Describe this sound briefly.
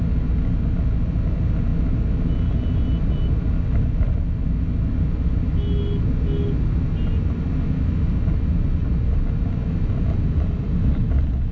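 Steady low rumble of a vehicle driving on city roads: engine and tyre noise heard from the moving vehicle.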